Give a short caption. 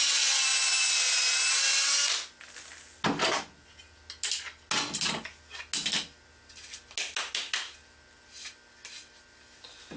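Cordless drill boring into cedar.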